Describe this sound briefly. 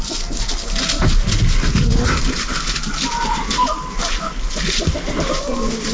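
Footsteps crunching through thin snow and leaf litter.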